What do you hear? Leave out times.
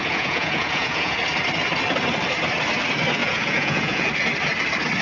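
Tractor engine running steadily under load, together with the working noise of a tractor-mounted corn harvester whose gathering chains pull in and process dry corn stalks.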